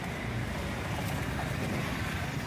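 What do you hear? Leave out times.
Motor scooter passing close by and moving off down the street, its engine heard over a steady wash of street noise.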